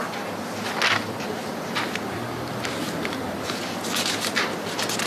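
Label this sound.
paper pages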